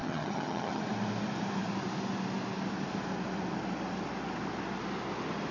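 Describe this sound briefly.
Box trucks driving through a flooded road, their tyres throwing up a steady rush of water spray over a low engine hum.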